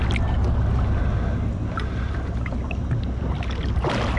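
Wind rumbling on the microphone and water lapping against the hull of a drifting boat, with a short rush of water about four seconds in.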